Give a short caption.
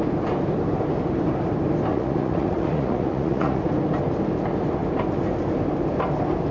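Metro station escalator running: a steady mechanical rumble and clatter from the moving steps.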